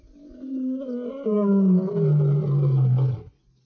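Black-maned lion roaring: one long deep call that swells over the first second and a half, drops in pitch, and stops about three and a half seconds in.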